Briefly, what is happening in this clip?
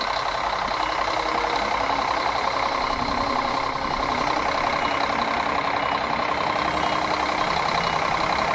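Snow-plowing tractor working.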